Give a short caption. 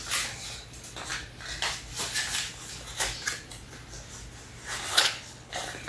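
Origami paper crinkling and rustling as a sheet is folded and creased by hand: faint, irregular crackles with a few louder ones.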